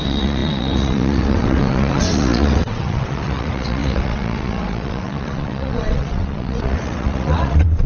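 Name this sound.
background noise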